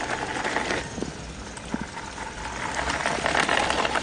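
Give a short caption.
Small motor of a homemade toy tractor running as it drives along, its wheels rolling over rough concrete.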